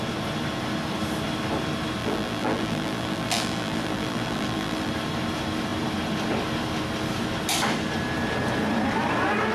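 Warner & Swasey 4A turret lathe running under power, its headstock gearing humming steadily, with two sharp clunks as the head levers are shifted. Near the end a rising whine as the spindle speeds up.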